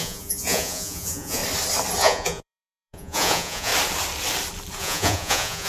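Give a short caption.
Coriander seeds scraping and rustling as a spatula stirs them round a steel kadhai during dry roasting.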